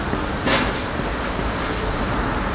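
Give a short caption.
Pen writing on paper: faint, scratchy strokes over a steady low hum.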